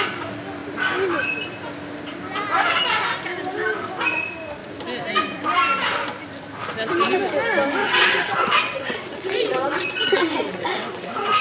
borrar - Niños en el parque
Niños de origen marroquí juegan al atardecer en los columpios del parque infantil junto a la carretera. WLD
St Bartomeu del Grau, Spain, 17 July, 21:45